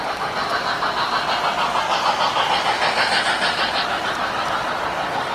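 Model trains running on a layout: a freight train of refrigerator cars rolls past close by, its wheels clicking rapidly over the track and growing louder for a couple of seconds in the middle, over the steady running noise of the other trains.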